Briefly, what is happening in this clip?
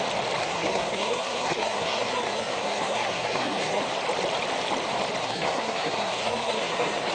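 Small stream flowing over rocks: a steady, even rush and burble of running water.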